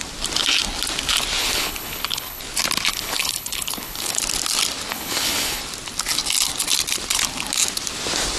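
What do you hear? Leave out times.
Close-up handling noise from working a deeply swallowed hook and live bait free of a pike: irregular crunches, crackles and sharp clicks, coming in clusters.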